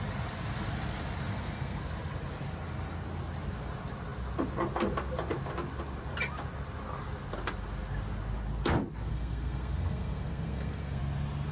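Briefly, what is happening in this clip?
The Ford E-450 chassis' 6.8-litre gas V10 idling steadily under the open hood.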